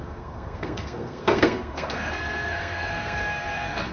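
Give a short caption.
A few clicks.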